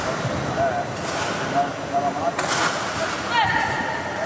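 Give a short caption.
Badminton hall during a break in play: indistinct voices, a few sharp racket hits and short shoe squeaks from matches on nearby courts.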